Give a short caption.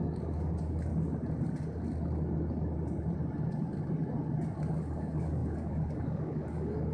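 Bombardier Dash 8-100 twin-turboprop engines and propellers droning steadily, heard from inside the passenger cabin during the descent on final approach.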